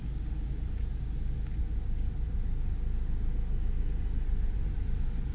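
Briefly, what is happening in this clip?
Low rumble of wind buffeting the camera microphone, gusting unevenly.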